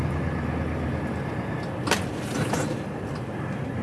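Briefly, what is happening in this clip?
HGV lorry's diesel engine and road noise heard from inside the cab, moving slowly in traffic.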